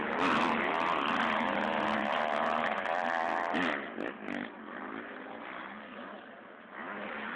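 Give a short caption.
Motocross bikes racing along the track, their engines revving up and down with changing pitch as they pass.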